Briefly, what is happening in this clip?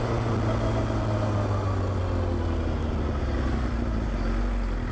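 Suzuki GSX-R 1000 K9 inline-four with an Akrapovic exhaust, heard while riding.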